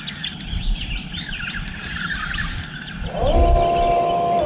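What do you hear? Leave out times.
Several birds chirping and calling in quick, overlapping short notes.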